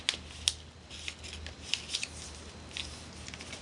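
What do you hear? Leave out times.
A sheet of printer paper folded and creased by hand into a paper airplane's wings.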